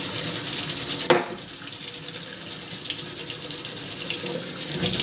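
Tap water running into a stainless steel sink and splashing over a makeup sponge being squeezed and rinsed in the stream. A brief sharp sound about a second in.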